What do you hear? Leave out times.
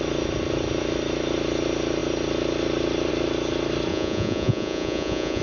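Homemade bandsaw mill cutting a board off a squared log, its engine running steadily under load with the band blade running through the wood.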